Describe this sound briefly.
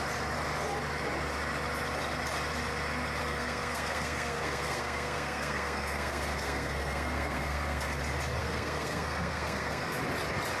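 Engine of a track-laying machine placing concrete railway sleepers, running with a steady low drone and faint steady whining tones above it, with scattered light clicks and knocks.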